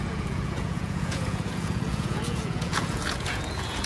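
Auto-rickshaw's small engine idling with a steady low pulsing, and a sharp click about three seconds in.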